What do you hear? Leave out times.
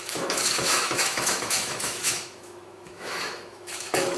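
Scissors cutting through baking parchment paper around a tart tin: quick snips and paper crinkling, in three stretches with short pauses between them.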